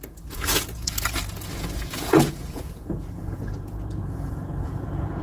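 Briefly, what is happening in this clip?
Clicks and knocks of curtains being fitted over the van's windows.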